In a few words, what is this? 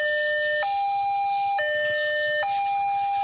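level crossing alarm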